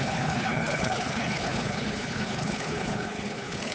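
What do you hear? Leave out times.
Several go-kart engines running as the karts lap the track, their pitch rising and falling through the corners.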